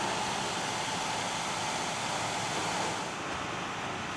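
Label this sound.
vehicle engine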